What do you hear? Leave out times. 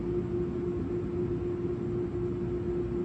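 NJ Transit ALP-46 electric locomotive rolling slowly into a station track: a steady low rumble with a constant hum tone from the locomotive.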